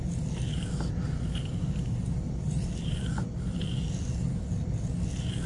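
Knife blade stroked along a wet fine polishing stone (7/5 micron) in freehand sharpening: short, soft scraping strokes repeating about once a second over a steady low hum.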